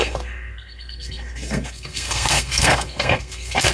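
A faint bird chirping repeatedly in the background during the first half, then the rustle and light knocks of paper book pages being handled on a tabletop. The handling sounds are sharpest near the end.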